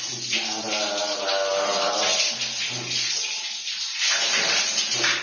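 Tap water running and splashing over a dog being rinsed, a steady hiss that grows louder about three and a half seconds in. A drawn-out vocal sound rises and falls for a couple of seconds about half a second in.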